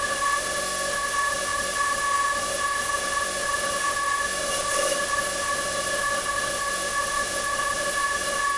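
Steady electrical hum in the aircraft's intercom audio: one unchanging tone with two higher overtones over a faint even hiss.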